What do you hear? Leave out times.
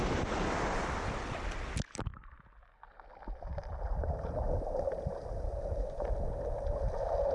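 Sea water lapping and wind at the surface.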